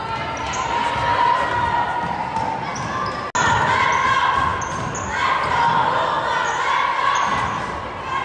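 A basketball being dribbled on a hardwood gym floor amid players' footsteps and voices, echoing in a large gym. The sound breaks off abruptly about three and a half seconds in and resumes at once.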